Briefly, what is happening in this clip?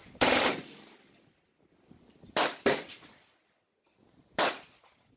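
Replica AN/M2 Browning .30-caliber aircraft machine gun, built as a shoulder-fired Stinger, firing about a dozen short, loud bursts with brief pauses between them.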